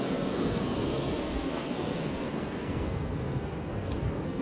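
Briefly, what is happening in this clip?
Steady rush of ocean surf breaking on rocks, mixed with wind buffeting the microphone.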